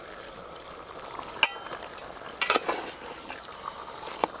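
Mutton frying in an aluminium pot with a steady sizzle as the meat starts to release its water. A metal spatula scrapes and clinks against the pot several times as ginger-garlic paste is stirred in, and the sharpest clinks come near the end.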